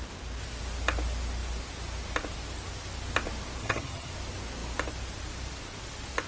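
Six sharp, unevenly spaced computer mouse clicks over a steady low hum and hiss.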